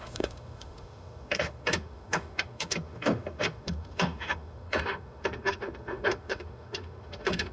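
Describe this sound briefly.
Irregular clicks, taps and rustles of gloved hands handling a car tailgate's wiring harness, plastic connectors and clips, over a low steady hum.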